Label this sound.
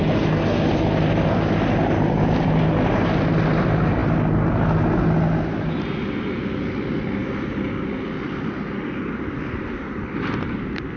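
tractor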